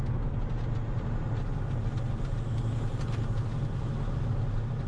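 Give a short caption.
Steady rushing noise of shelled corn pouring from a hopper-bottom grain trailer through the dump-pit grate.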